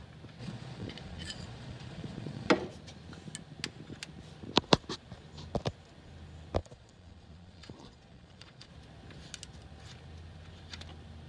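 Scattered light metallic clicks and taps of a crankshaft timing locking tool being fitted onto the timing-belt sprocket and its bolt started with a hex driver, the sharpest a quick cluster about five seconds in, over a steady low hum.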